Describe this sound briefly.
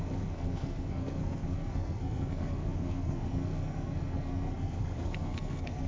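Toyota 4A-GE 20-valve twin-cam four-cylinder engine in an AE86 idling steadily, an even note that holds without revving.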